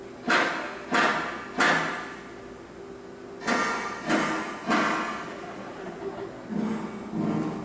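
Six knocks on the Tin Man's metal chest in two groups of three, each ringing on briefly with a hollow echo. The hollow ring marks the chest as empty, with no heart inside.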